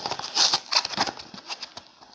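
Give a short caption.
A small Funko Pop Mystery Minis cardboard blind box being unpacked by hand, rustling and crackling in quick irregular clicks.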